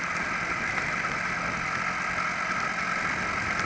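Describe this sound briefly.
Small two-stroke engine of an ABG (Velo) VAP moped running steadily under way, heard close up from the frame.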